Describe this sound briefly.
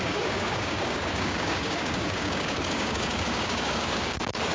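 Lift concrete mixer machine's engine running loud and steady with a rapid, even pulse.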